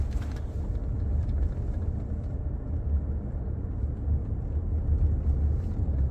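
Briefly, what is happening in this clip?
Steady low rumble of a car on the move, heard from inside the cabin: road and engine noise at an even level.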